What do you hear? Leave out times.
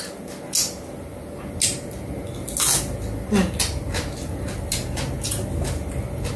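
Close-up eating sounds: chewing and crunching of raw winged bean and other fresh vegetables, with sharp clicks of a spoon and chopsticks against bowls.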